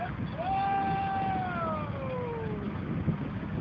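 A long, high-pitched vocal call, held level for about a second and then falling in pitch, from a distant person's voice, with a short chirp just before it. A brief sharp click comes about three seconds in.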